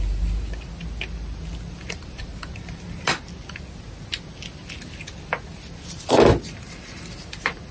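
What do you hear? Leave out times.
Small metal parts of an angle grinder's gear head being handled and set down on a workbench during disassembly: a few sharp knocks.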